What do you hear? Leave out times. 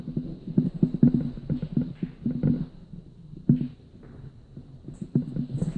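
Low, uneven rubbing and rumbling handling noise from a handheld camera being carried along, with scattered soft knocks.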